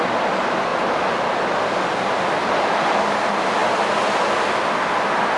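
Steady rumble and hiss of a railway platform with a train running in the distance; no distinct event stands out.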